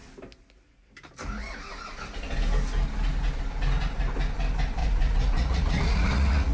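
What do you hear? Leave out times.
Zetor tractor's diesel engine cold-started.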